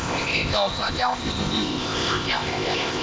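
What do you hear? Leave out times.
Busy street ambience: nearby people talking over a steady low rumble of traffic.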